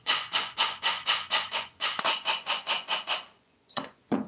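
Small hammer tapping a steel drift in quick, even strokes, about five a second, each tap ringing metallically, to drive a stuck gudgeon pin out of a Citroën 2CV piston. After a short pause there are two more single taps near the end.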